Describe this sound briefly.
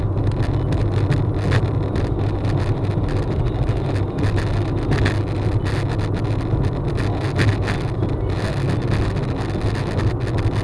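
Car driving at highway speed, heard through a dashcam: a steady low drone of road and engine noise, heavy with vibration, with frequent small rattles and knocks scattered through it.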